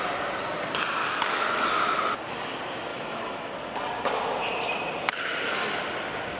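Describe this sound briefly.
Pickleball paddles striking plastic pickleballs, heard as scattered sharp pops, over a steady murmur of voices.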